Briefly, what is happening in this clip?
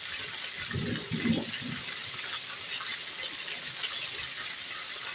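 Heavy rain pouring, with water streaming off a roof edge and splashing onto the ground, a steady hiss. A few short low thuds cut through it.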